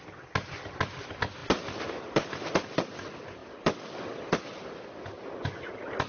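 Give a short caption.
Spektakel 126-shot automatic firework cake firing in rapid succession.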